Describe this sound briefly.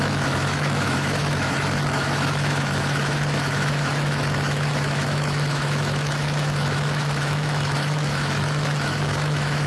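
Blown, alcohol-injected drag boat engine running at a steady speed, heard from the driver's seat over a constant rushing hiss.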